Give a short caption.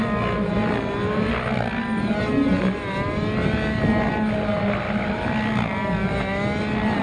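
Gas-engined Wiplash Gasser RC helicopter, with a rotor of about 1.7 m, flying aerobatics: the engine and rotor sound rises and falls in pitch again and again as the model is thrown through its manoeuvres.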